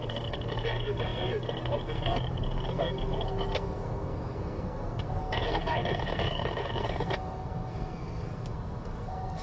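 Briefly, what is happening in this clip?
MG Astor's engine and road noise heard from inside the cabin at track speed, a steady low drone.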